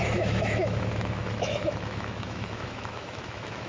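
An SUV passes close by on a wet road, its engine hum and tyre hiss fading away over the first two seconds. Steady rain hiss remains.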